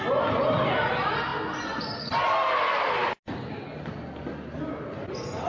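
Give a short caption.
Live basketball game sound echoing in a gym: the ball dribbling and bouncing, sneakers squeaking in short rising and falling chirps on the hardwood, and players' voices calling out.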